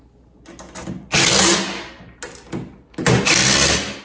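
DeWalt cordless impact wrench running a bolt into the stand's metal frame in two short runs: one about a second in, and a longer one near the end.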